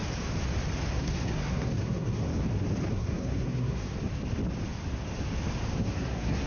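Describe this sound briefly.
Covered hopper cars of a Norfolk Southern freight train rolling past close by: steel wheels running steadily over the rails.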